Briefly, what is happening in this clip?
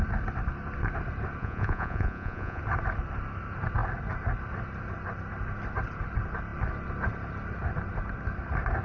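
Quad (ATV) engine running steadily while the machine is ridden over rough forest ground, with frequent knocks and rattles from the bumps.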